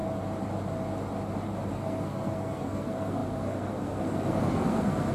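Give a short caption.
Inside a Class 323 electric multiple unit running at speed.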